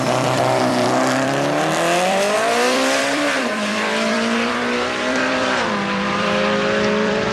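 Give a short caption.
Eagle Talon's four-cylinder engine at full throttle on a drag-strip pass. It revs up through each gear.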